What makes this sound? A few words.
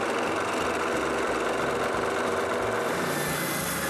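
scroll saw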